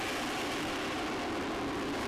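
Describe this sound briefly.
F-35 Lightning II fighter's single jet engine sounding steadily as the jet passes slowly at low level, a continuous heavy rumble with a faint whine in it.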